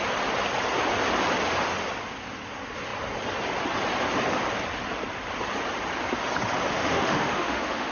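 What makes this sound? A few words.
wind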